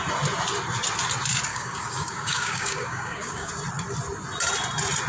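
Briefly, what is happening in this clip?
Stainless steel bowls and cups clinking and tapping as they are handled: a few scattered light knocks.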